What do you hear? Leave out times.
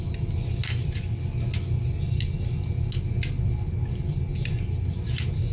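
Hobby knife blade slitting and picking at the plastic heat-shrink wrap on a three-cell lithium-ion battery pack, with fingers pulling the split wrap apart: a series of short sharp clicks and snips.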